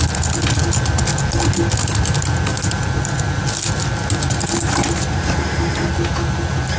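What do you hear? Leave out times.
Typing on a computer keyboard: irregular keystrokes in several bursts with short pauses, as a user ID and password are entered into a login form.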